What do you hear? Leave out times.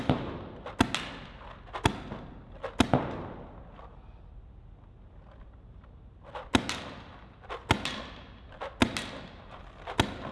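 Paintball marker firing in quick bursts of two to four shots, burst after burst, each sharp and echoing in a large indoor hall.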